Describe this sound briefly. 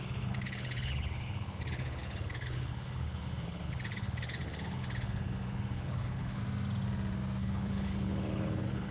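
Outdoor ambience of calling insects.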